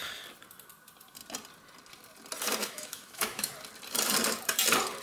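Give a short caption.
Mountain bike drivetrain turned by hand.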